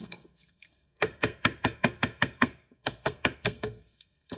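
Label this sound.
blender jar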